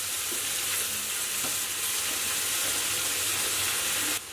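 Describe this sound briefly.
Hot oil sizzling in a kadhai as grated radish and chopped onion, tomato and green chilli are tipped in. The sizzle is loud.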